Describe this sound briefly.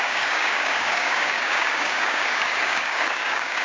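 An audience in a lecture hall applauding steadily after a talk ends, a dense clapping that starts suddenly and keeps up without a break.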